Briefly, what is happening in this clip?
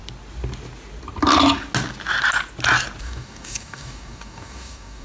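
Handling of an electric nail drill while it is switched off: a ceramic bit is pushed into the metal handpiece and the coiled cord is moved, making a few short clicks and knocks.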